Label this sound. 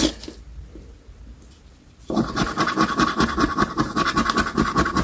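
coin scratching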